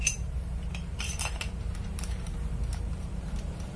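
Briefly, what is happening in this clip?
Light metallic clicks and clinks of a Mitsubishi 6D16 connecting rod, its bearing cap and bolts being handled and fitted together by hand.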